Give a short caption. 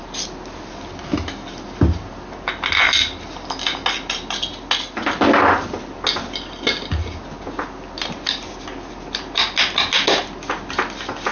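Scattered clicks, clinks and light knocks from hand assembly work: a small metal hex key, washer and bolt being handled, and a HiKOKI drill being set and clamped into a wooden block.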